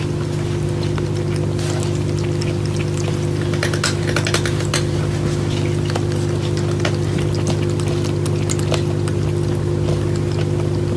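Electric pet water fountain's pump humming steadily. A cat laps water from it, a quick run of small clicks about three and a half to four and a half seconds in.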